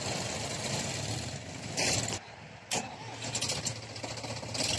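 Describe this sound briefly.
Sonalika DI 35 RX tractor's diesel engine working under load, pulling a loaded trolley through mud.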